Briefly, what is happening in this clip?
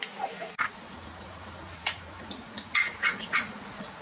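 Metal spoons and forks clinking and tapping against ceramic bowls and a plate while people eat noodles, a scatter of short sharp clicks at irregular intervals.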